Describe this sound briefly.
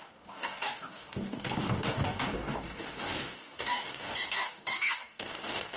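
Dogs scrambling and scuffling over carpet and bedding as they chase a laser pointer dot.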